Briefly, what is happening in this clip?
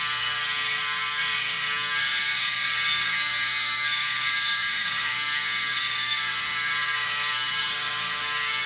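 Handheld electric trimmer buzzing steadily as it shaves off a mustache, its tone wavering in a regular rhythm as it is worked over the hair.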